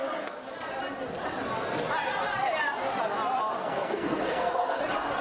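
Overlapping chatter of a small crowd of teenagers, many voices talking at once with no single clear speaker, in a large echoing hall.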